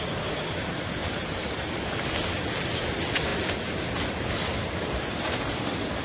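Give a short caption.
Night insects chirping as a steady high-pitched drone over a low hiss, with a few faint clicks.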